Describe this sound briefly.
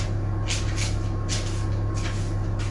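Soft rustles and light taps of cut squares of scone dough being set down one by one on a parchment-lined baking sheet, about ten brief sounds over a steady low hum.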